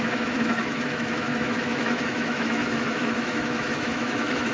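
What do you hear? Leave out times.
A few clicks.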